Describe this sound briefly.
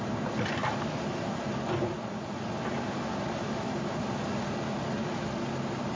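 A JCB backhoe loader's diesel engine runs steadily under load while the backhoe arm digs and dumps soil and rock.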